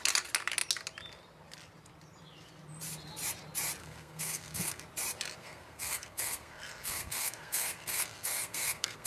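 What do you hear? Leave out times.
Aerosol spray paint can hissing as silver base coat is sprayed onto a diecast model car body.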